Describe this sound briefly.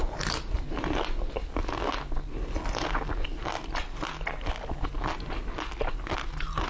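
Close-up biting and chewing of a frozen red bar: a steady run of many small, crisp crunches and cracks.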